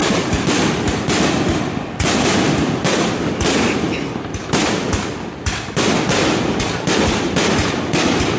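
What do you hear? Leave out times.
Fireworks display.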